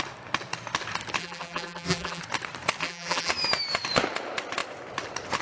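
Paintball markers firing in rapid, irregular volleys: several sharp pops a second, some near and some farther off. A short falling whistle tone sounds a little past the middle.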